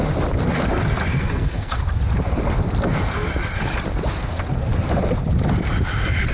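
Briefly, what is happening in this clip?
Wind buffeting the microphone of a rowing boat on choppy open sea, over water washing and splashing against the hull.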